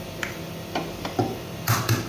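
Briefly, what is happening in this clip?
Eggs being cracked open by hand over a bowl: scattered small clicks of eggshell breaking.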